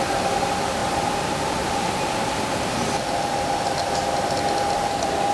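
Room tone: a steady hiss with a faint steady hum, and light faint ticking in the second half.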